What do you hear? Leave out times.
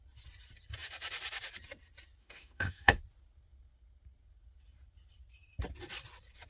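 Several quick runs of light hammer taps, as a small hammer drives pushpins through sandpaper into a wooden stick.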